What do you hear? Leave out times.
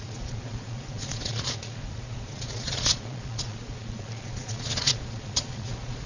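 Thin Bible pages being turned, heard as several short, faint paper rustles over a low steady hum.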